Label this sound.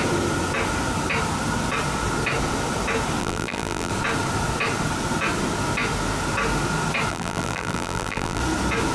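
ticking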